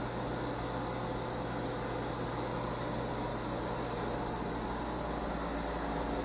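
Steady, high-pitched insect chirring, like crickets, over a low steady hum; no change or break throughout.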